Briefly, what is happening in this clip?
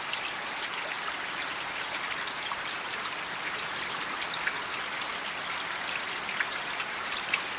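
Small forest creek running steadily: an even hiss of moving water, dotted with many tiny splashy ticks.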